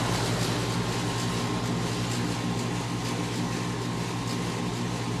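2000 Heil Max Performance 10 3.5-ton heat pump outdoor unit running in cooling mode: the steady low hum of its Copeland scroll compressor under the even rush of air from the condenser fan.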